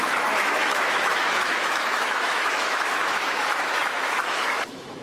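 Audience applauding. The clapping cuts off suddenly near the end.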